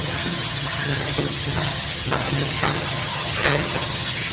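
A ladle stirring soup in a stainless steel pot, knocking lightly against the pot several times over a steady hiss.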